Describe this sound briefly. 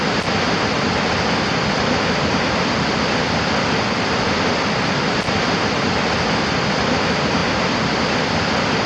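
Floodwater rushing through rapids: a loud, steady rush of churning whitewater from a river in flood.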